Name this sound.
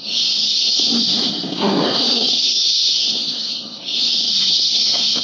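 cicada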